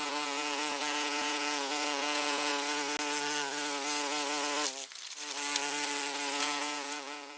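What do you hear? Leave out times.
Wasp buzzing.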